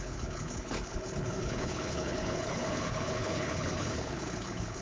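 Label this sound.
boat motor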